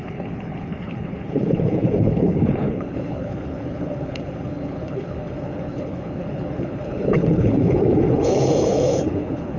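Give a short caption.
A scuba diver breathing through a regulator underwater.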